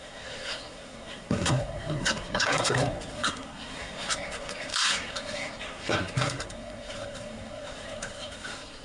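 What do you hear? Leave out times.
Stainless-steel flavorizer bars clanking as they are set one after another onto the rails over the burners of a Weber gas grill. There are several separate metal-on-metal clanks.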